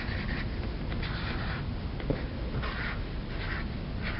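Felt-tip marker drawing on paper in a run of short, faint scratchy strokes, about five of them, as shingles are sketched in. A small tick a little past halfway.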